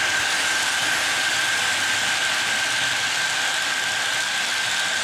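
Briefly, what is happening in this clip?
Märklin H0 model freight trains running on metal track: a steady hiss of wheels rolling on the rails.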